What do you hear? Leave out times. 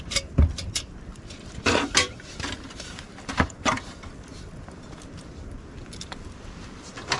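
Irregular knocks and clinks of objects being handled.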